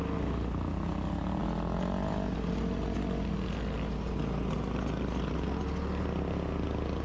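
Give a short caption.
Polaris RZR Turbo S Velocity's turbocharged twin-cylinder engine heard from the driver's seat, revving up and easing off again several times as it drives on sand, over a steady low drone from the drivetrain.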